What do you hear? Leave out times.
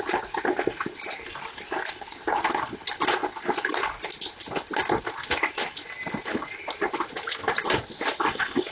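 Dense, irregular clicking and crackling close to the microphone, with a couple of louder single clicks. It comes from a red squirrel shelling sunflower seeds in a feeder tray and from rain dripping around it.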